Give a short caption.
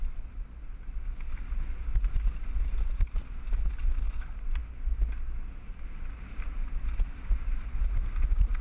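Mountain bike riding fast down a dirt singletrack, heard from a camera on board: steady wind buffeting and the rumble and hiss of tyres on the trail, with frequent short knocks and rattles from the bike over bumps.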